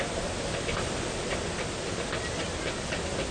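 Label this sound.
playing cards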